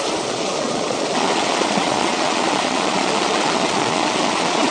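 Mountain stream rushing over rocks, a steady rush of water that grows louder and fuller about one and a half seconds in.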